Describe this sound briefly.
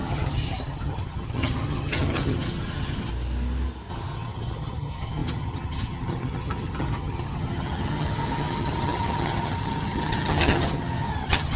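Diesel garbage truck revving its engine to drive the hydraulic packer as it compacts a heavy load of yard waste; the engine swells and eases several times, with rising and falling hydraulic whines, a few clunks and brief air hisses.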